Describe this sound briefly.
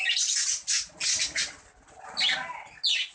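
A group of budgerigars chirping and chattering in quick, sharp calls, several of them falling in pitch.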